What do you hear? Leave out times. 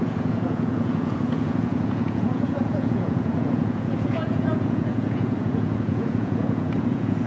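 Street traffic: a vehicle engine running with a steady low drone.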